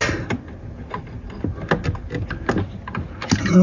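Small, irregular metal clicks and ticks of a mounting bolt being fiddled by hand against a threaded bracket, which won't line up to catch its thread.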